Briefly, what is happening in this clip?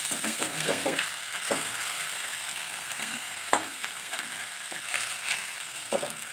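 Hot oil sizzling in a metal kadai as fried fish pieces are lifted out with a flat steel spatula, which scrapes and knocks lightly against the pan now and then.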